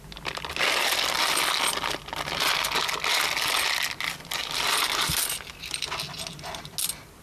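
Clear plastic bank bag of 50p coins crinkling and tearing as it is pulled open, in bursts of rustling. A few short coin clinks near the end as the coins are gathered into a stack.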